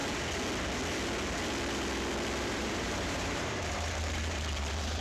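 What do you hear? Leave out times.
Jet boat's 460 big-block V8, bored out to 473 cubic inches and fed by a fresh Holley 650 four-barrel carburettor, running loud and steady at idle.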